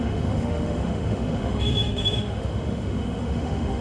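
Street traffic noise with a vehicle horn honking twice in quick succession about two seconds in.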